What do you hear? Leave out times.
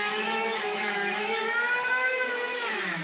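A few scattered clicks and knocks.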